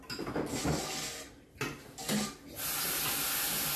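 A few brief clatters, then a kitchen tap starts running about three seconds in, a steady hiss of water into the sink.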